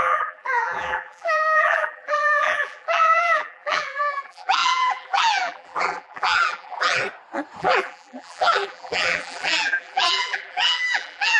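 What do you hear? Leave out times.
A puppy crying.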